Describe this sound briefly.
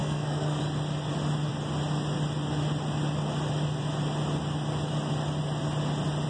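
Steady low drone of ship machinery: a constant low hum over an even wash of noise, unchanging throughout.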